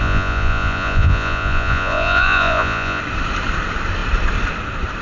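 Churning whitewater of a big river rapid rushing around a raft. About two seconds in, a single whoop from a rafter rises and falls in pitch.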